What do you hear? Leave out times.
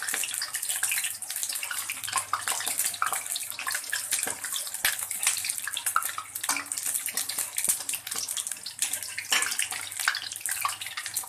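Banana-batter fritters deep-frying in hot oil in a wok.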